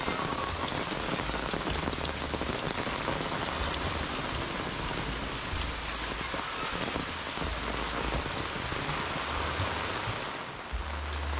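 Steady rain falling on roofs and a muddy lane, with close drops ticking and a low rumble that comes and goes, strongest near the end.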